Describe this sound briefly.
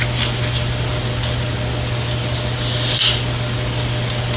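Handling of a cordless hot glue gun and stiff cardstock: a few sharp clicks and taps.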